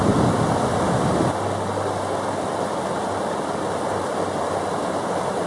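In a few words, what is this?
river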